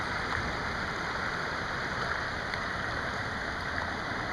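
Small shallow forest creek flowing, a steady babble of running water with a few faint ticks.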